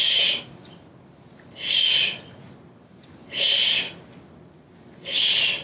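A person breathing out hard four times in a steady rhythm, about one exhale every second and three-quarters. Each breath out is paced with a rep of a banded glute-bridge exercise, on the knees opening against the resistance band.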